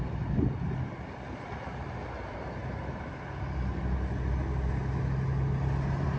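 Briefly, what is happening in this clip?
Heavy diesel tractor engines running steadily under load while towing a stuck semi-truck.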